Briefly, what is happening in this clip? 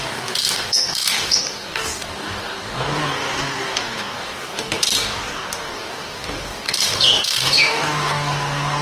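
Ratchet wrench with a long extension and spark-plug socket clicking in clusters as the spark plugs are loosened and taken out of the Toyota Camry's 2.5-litre engine, with light metallic clinks of the socket and plugs.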